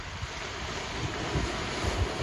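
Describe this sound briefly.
Wind buffeting the microphone in irregular low thumps, over a four-wheel drive's engine and the slosh of muddy water as it drives through flooded ruts, the noise growing louder as the vehicle comes closer.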